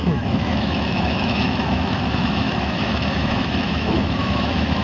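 Avro Lancaster bomber's four Rolls-Royce Merlin V12 engines running as it taxis, a steady low rumble. A short knock at the very start.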